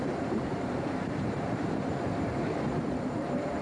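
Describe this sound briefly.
Steady running noise of a slow-moving diesel-hauled train, a Class 47 locomotive and its coaches, heard from an open coach window.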